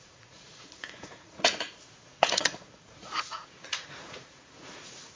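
Camera handling noise as the camera is panned along the shelf: four short clicks and knocks spread over a few seconds, the middle two the loudest.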